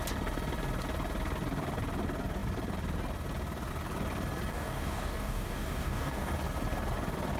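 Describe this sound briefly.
Eurocopter AS350 B2 A-Star helicopter in flight, heard from inside the open-door cabin: a steady rotor and turbine din with a constant whine over a deep rumble.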